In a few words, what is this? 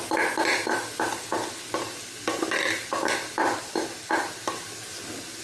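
spatula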